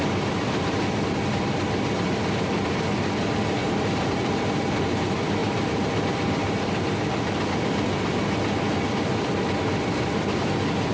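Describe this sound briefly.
John Deere S770i combine harvester running while harvesting rice.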